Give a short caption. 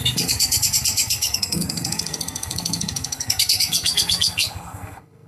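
Male lovebird chattering in fast, high, unbroken runs.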